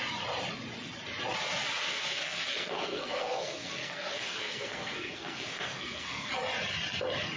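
Wooden spatula stirring and turning shredded parotta with egg and masala in a hot nonstick pan, the food sizzling as it fries. A louder stretch of hiss comes about one and a half seconds in, and the spatula knocks lightly against the pan a few times.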